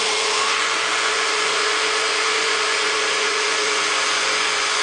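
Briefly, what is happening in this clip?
Bosch GSB 180 LI 18 V cordless drill running at a steady speed as its 5 mm bit drills through aluminium angle.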